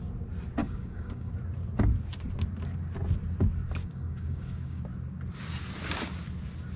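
Knocks and thumps of a person climbing from an inflatable dinghy onto a boat's swim platform, the heaviest thump about one and a half seconds in, over a steady low hum.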